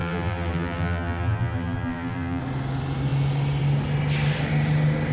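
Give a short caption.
Bus engine running steadily as the bus drives along.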